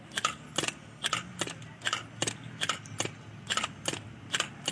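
Sharp metallic clicks, about three a second, as a rod is pushed in and out of a rebuilt TVS brake master cylinder, working its new piston kit.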